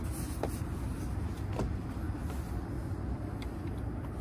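Steady low outdoor rumble with a few faint, short knocks spread through it.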